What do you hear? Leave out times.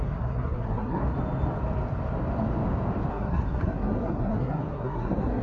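On-board sound of a Tamiya radio-controlled Toyota Land Cruiser 40: its electric motor and gears whine, rising and falling in pitch as the throttle changes, over the rumble of the tyres on the paving and the noise of street traffic.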